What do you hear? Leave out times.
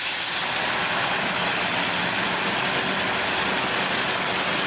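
Container semi-trailer truck running as it drives off over a muddy gravel road.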